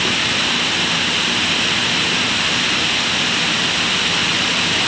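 Steady hiss with no other sound: the noise floor of a laptop's built-in microphone, strongest in the upper-middle range.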